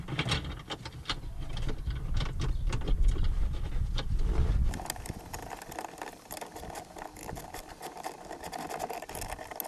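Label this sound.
plastic parts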